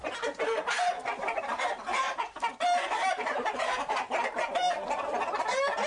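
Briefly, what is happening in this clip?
A barn full of White Plymouth Rock chickens, hens and roosters, clucking and calling over one another in a steady din, with roosters crowing at times.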